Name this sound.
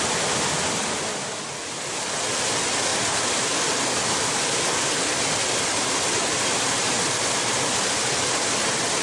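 waterfall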